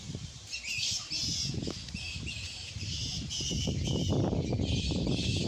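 Birds calling in short, repeated bursts, about two or three a second, over a low rumble.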